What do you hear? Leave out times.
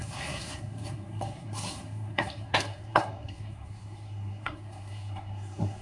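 Wooden spatula stirring a thin sauce in a wok, scraping and knocking against the pan in irregular strokes with a few sharp clicks, over a low steady hum.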